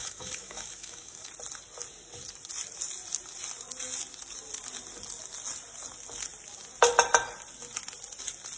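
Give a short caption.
Wooden spatula stirring and scraping scrambled eggs in a nonstick frying pan, with many light clicks over a faint steady sizzle.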